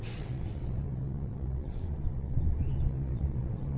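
A steady, high-pitched insect chorus over a low rumble, with a soft thump about two and a half seconds in.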